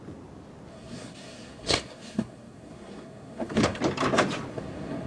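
Clicks and small knocks of a door handle and latch as an interior door is worked open: one sharp click about one and a half seconds in, then a quick cluster of rattling clicks around three and a half seconds in.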